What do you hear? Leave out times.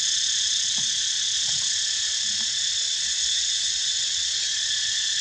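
Cicadas calling in chorus: a steady, unbroken high-pitched drone.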